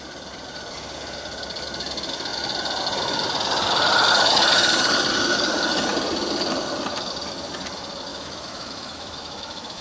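Roundhouse Lady Anne live-steam garden-railway locomotive and its coach running past on the track, hissing steam. It grows louder to a peak about four and a half seconds in as it passes close, then fades away.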